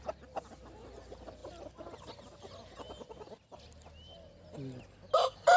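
Domestic chickens clucking quietly, then a rooster crows about five seconds in, a loud, long call that is still going at the end.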